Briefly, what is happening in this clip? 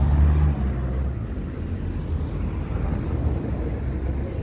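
Street traffic: two vehicles drive past over a steady low street rumble.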